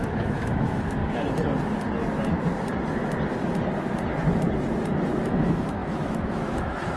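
Steady rumble of road traffic on the highway bridge overhead, loud and continuous, with a man's voice starting just at the end.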